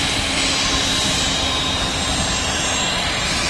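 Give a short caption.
Dassault Falcon 2000 business jet taxiing, its twin turbofan engines running at low power with a steady high whine over a low hum.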